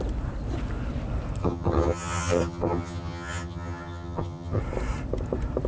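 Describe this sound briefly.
Scattered light clicks and knocks of hands handling fishing tackle on a plastic kayak.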